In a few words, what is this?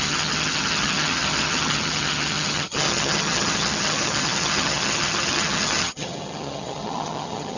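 truck engine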